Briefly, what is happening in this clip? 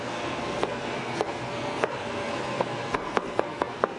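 Chef's knife dicing pineapple on a plastic cutting board: a few scattered knocks.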